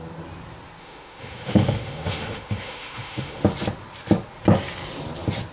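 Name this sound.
hand kneading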